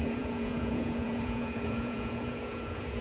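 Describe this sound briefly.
Seibu 2000 series electric train running: a steady rumble of wheels on rail with a steady motor hum.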